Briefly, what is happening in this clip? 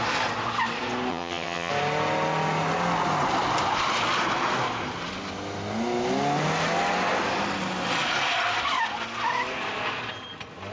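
Mazda Demio's 1.5-litre four-cylinder engine revving up and falling back again and again as the car is driven hard through tight gymkhana turns, with the tyres squealing through several of the corners.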